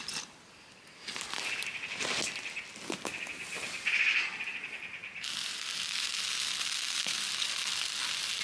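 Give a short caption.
Whole chicken roasting over glowing embers, sizzling and crackling.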